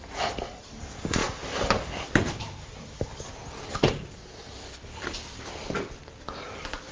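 Footsteps and scuffs on wet rock in a low, narrow cave passage: irregular knocks and shuffles with a short echo.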